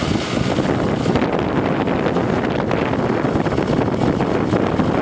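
A John Deere 310SK backhoe loader's 4.5 L four-cylinder diesel running steadily while the loader arms raise the front bucket, with wind buffeting the microphone.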